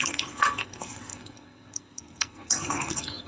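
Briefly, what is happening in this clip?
Raw chicken wings being mixed by hand in a soy sauce marinade in a stainless steel bowl: wet, sticky sounds of meat squeezed and turned in the liquid. The mixing comes in three spells.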